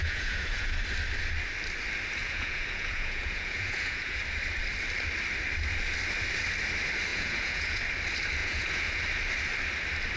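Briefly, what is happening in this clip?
Rushing whitewater of a creek at high water, heard from a kayak running the rapids.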